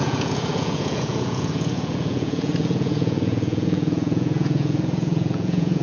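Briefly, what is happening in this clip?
An engine running steadily at idle, with an even low hum.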